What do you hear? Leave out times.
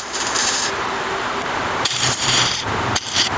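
Stick-welding arc crackling and sizzling as a 7014 electrode lays weld on a steel car wheel.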